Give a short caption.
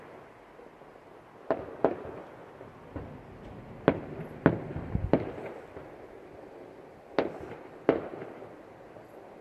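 Fireworks going off: about twenty sharp bangs at irregular spacing, many in quick pairs, each trailing off in an echo.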